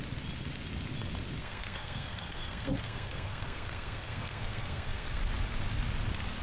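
Open cooking fire crackling under a large fish being grilled, a steady hiss with scattered sharp pops.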